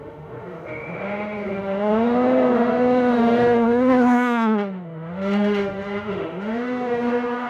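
Hyundai i20 Coupe WRC rally car, with a turbocharged 1.6-litre four-cylinder engine, coming up the stage at full throttle. Its engine note climbs to a loud peak as it passes about four seconds in. The note dips sharply twice as the car moves away, then runs on steadily.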